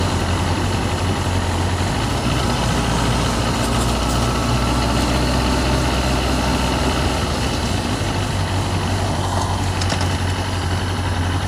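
Sport motorcycle engine running steadily at low town speed, a constant low hum under wind and road noise on the microphone.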